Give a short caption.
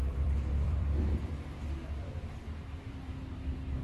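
Bus engine and drivetrain heard from inside the cabin.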